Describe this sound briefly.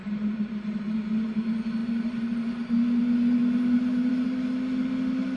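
Airbus H130 (EC130 B4) helicopter starting up: its Turbomeca Arriel 2B1 turboshaft spools up with a rising whine as the main rotor gathers speed.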